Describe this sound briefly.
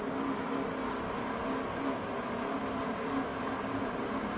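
Bicycle spinning on training rollers: a steady whir with a constant low hum.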